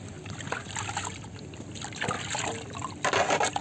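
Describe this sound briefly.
Liquid poured and splashing into a metal pot in irregular bursts, with metal bowls and a lid clinking and scraping now and then.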